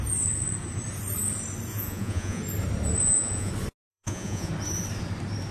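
Street traffic: a steady low rumble of passing motor vehicles with faint high squeaks over it, loudest a little before the middle, cutting out completely for a moment just after the middle.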